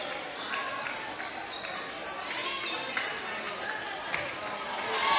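Volleyball play on a hardwood gym floor, echoing in the hall: a single sharp smack of the ball being struck about four and a half seconds in, with short high sneaker squeaks and a background of players' and spectators' voices that swell near the end.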